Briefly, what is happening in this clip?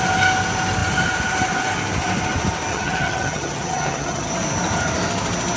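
Automatic horizontal metal band saw cutting steel bar: the blade gives a steady, high, multi-tone whine over the running noise of the machine.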